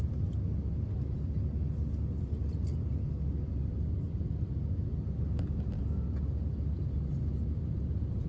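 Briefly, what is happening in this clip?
Steady, loud low rumble inside the cabin of an Airbus A320-214: the CFM56 engines and the airflow over the fuselage heard from a window seat with the aircraft under power during the takeoff.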